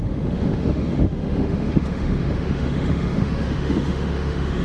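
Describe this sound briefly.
A moving vehicle's engine and road noise, a steady rumble with wind buffeting the microphone.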